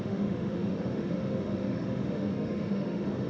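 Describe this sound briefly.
Hand hammer striking a red-hot steel cross on an anvil.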